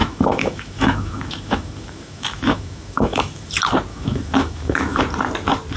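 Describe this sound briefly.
Close-miked chewing of a mouthful of edible chalk: a steady run of small dry crunches and mouth clicks, with a few louder crunches.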